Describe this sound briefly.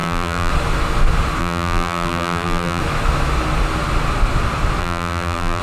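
Steady background noise with a low rumble and hiss, wavering a little in loudness but with no distinct events.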